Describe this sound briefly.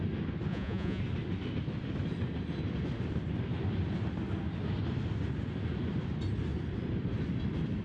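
Mixed freight train cars rolling past close by: a steady, loud rumble of steel wheels on the rails, with faint repeated clacks, that holds even throughout.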